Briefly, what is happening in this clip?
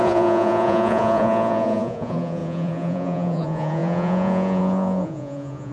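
Drift cars sliding through a corner in tandem: their engines rev high, drop and climb again as the drivers lift and get back on the throttle.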